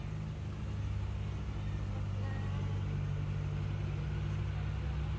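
Jeep engine running steadily at low speed, heard from on board, a low even drone that picks up slightly about half a second in.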